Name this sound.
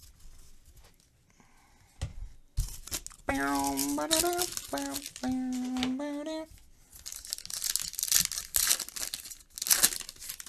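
card pack wrapper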